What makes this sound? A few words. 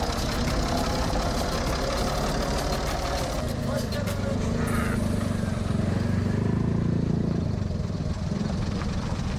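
tractor engine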